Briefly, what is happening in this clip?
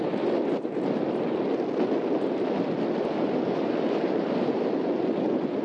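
Steady wind rushing over the microphone, an even, continuous rush with no breaks or gusts standing out.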